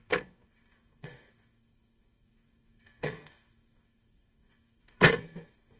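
Football being kicked around a jorkyball court, striking feet and the court walls: five sharp thuds, the loudest about four and a half seconds in.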